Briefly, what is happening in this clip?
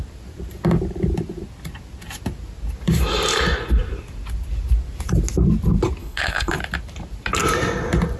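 Small plastic LEGO pieces handled.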